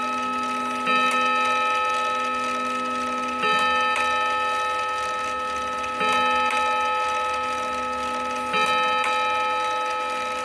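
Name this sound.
chime clock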